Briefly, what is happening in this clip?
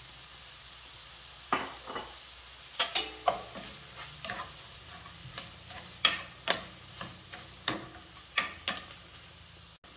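A spatula scraping and tapping against a nonstick frying pan as napa cabbage, fish balls and shrimp are stir-fried.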